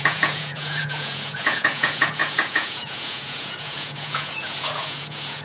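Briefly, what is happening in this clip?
Sandpaper rubbing on a wooden vase spinning on a lathe. After a quieter stretch with a few sharp clicks, a long run of steady noise follows, with a fast, even ticking beat.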